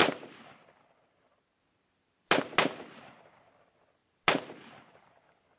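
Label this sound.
rifle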